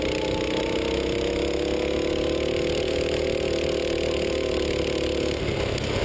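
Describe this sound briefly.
Go-kart's small petrol engine running hard, its pitch rising and falling with the throttle through the corners.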